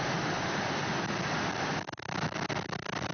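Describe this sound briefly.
Loud, even hiss of noise that cuts in abruptly out of total silence.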